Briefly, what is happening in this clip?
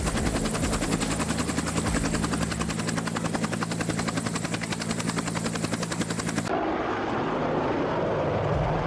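Helicopter flying: rapid rotor-blade chop over a steady engine drone.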